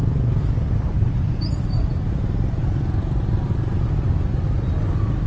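Steady low rumble of outdoor street ambience, with a couple of brief high chirps about one and a half seconds in.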